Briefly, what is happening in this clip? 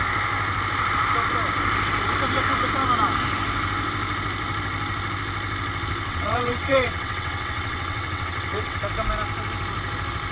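Steady low hum of a motorcycle engine idling, with faint voices talking in the background.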